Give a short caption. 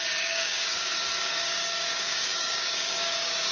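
Angle grinder with a hoof-trimming disc grinding a cow's hoof horn: a steady hissing grind with a faint whine from the motor.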